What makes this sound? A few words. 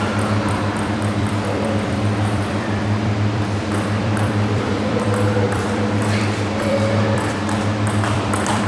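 table tennis ball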